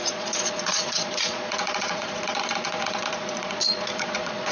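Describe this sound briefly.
Drill press running and boring into a walnut block.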